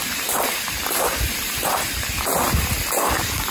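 Footsteps crunching on fine shrine gravel at an even walking pace, about six steps, roughly one and a half a second.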